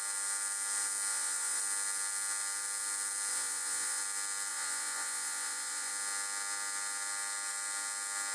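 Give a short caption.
AC TIG welding arc on aluminium, fed with ER4043 filler rod.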